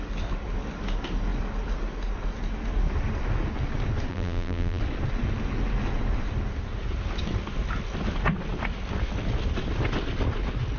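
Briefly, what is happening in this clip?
Mountain bike moving along a rocky stream bed: steady wind rumble on the microphone with the bike's rattles and sharp clicks.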